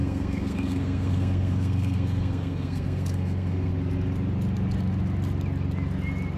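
An engine running steadily with a low drone, its pitch shifting slightly partway through. A few faint bird chirps come about half a second in and again near the end.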